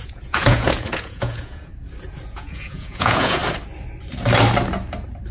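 Three metallic knocks and clatters, about a second, three and four and a half seconds in, from handling a golf cart motor's armature and brush springs in its steel housing.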